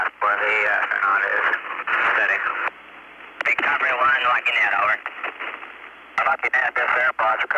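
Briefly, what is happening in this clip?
Two-way voice radio traffic with a narrow, tinny sound: three long stretches of hard-to-make-out speech over a steady static hiss, with hiss alone between them.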